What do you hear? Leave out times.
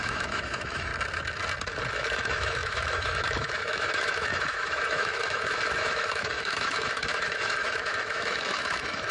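Electric hub motors of a hoverboard driving a go-kart attachment, a steady whine over the noise of small wheels rolling on asphalt.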